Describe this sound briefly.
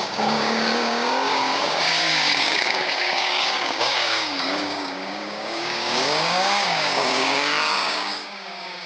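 Historic rally cars passing one after another at full throttle, among them an early Porsche 911 and a Mk1 Ford Escort. The engine note repeatedly climbs high and drops through gear changes and lifts.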